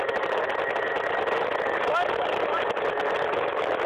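Aprilia SR50 scooter's 50cc two-stroke engine running steadily at a constant speed, loud and unchanging.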